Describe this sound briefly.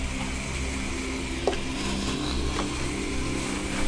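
Clothes iron pressing pleats into gingham fabric: a steady soft hiss as it slides and steams.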